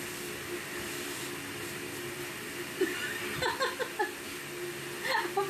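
A woman laughing in short bursts, about three and a half seconds in and again near the end, as she reacts to the heat of spicy Samyang noodles she is eating. A faint steady hum runs underneath.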